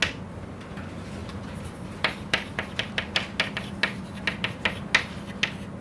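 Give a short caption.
Chalk writing on a chalkboard: quick runs of sharp taps and short scratches as each symbol is written, coming in bursts with brief pauses between them.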